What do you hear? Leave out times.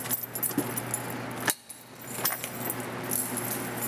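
Jingling and small clicks from handling as the camera is carried along the truck, over a steady low hum.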